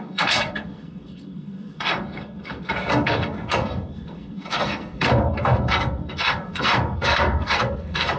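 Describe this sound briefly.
Metal bolts and a front-end mounting bracket on a 1969 Pontiac Firebird scraping as they are worked by hand.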